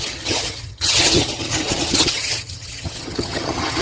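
Paper stuffing crinkling and rustling as a hand pulls it out of a leather handbag, in several bursts with short pauses.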